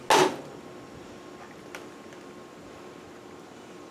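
A single sharp clack about a third of a second in as an empty plastic body cream bottle is put down, followed by quiet room tone with a faint steady hum.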